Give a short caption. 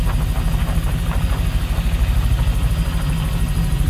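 Helicopter in flight heard from inside the cabin: a steady low drone with fast, even pulsing from the rotor.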